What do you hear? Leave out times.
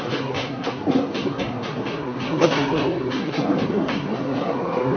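Running sound heard inside a Fukuoka City Subway 1000N-series car at speed: a rapid, continuous run of wheel clicks over the track above a steady rumble of the running gear.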